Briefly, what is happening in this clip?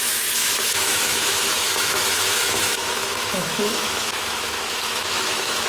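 Spices and green chillies frying in oil in a pressure cooker pot, with a wooden spatula scraping and tapping as they are stirred.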